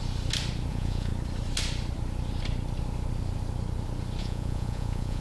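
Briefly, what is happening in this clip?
Sewer inspection camera and its push cable being pulled back out of a drain pipe: a steady low hum with scattered sharp clicks at irregular intervals, some close together.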